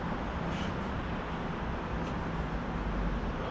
ambiance enregistrée lors du tournage le 3° jours en novembre, Decembre 2009
Grenoble, France